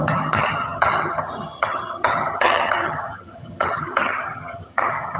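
Chalk writing on a blackboard: about a dozen sharp, irregular taps as the chalk strikes the board, each trailing into a short scratch of the stroke.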